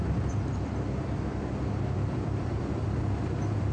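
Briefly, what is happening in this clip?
Cummins ISL9 inline-six diesel engine and driveline of a 2012 Gillig Advantage transit bus, heard from inside the passenger cabin as the bus drives, a steady low drone throughout.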